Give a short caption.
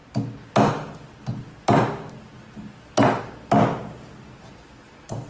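Meat cleaver chopping on a round wooden cutting board.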